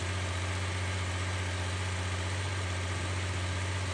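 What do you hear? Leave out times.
Allison V-1710 liquid-cooled V-12 aircraft engine running steadily at idle.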